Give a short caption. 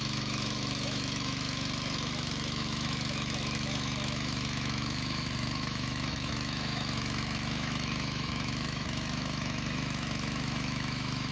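Walk-behind rotary tiller's small engine running steadily as its tines churn through waterlogged mud.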